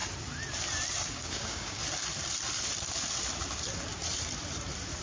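Dry leaf litter rustling and crackling in short irregular bursts as macaques move and forage through it, with a brief wavering bird chirp about half a second in.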